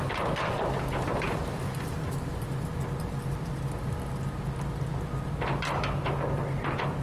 Heard this roller door rattling in the wind, while hunting sounds on my lunch break. Very windy in Fremantle today, so hard to get a recording not molested by it!
Recorded with Zoom h2n with windjammer, XY mode, with ATH-m40x headphones.
North Fremantle WA, Australia, 6 December 2017